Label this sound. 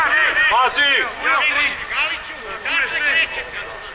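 shouting voices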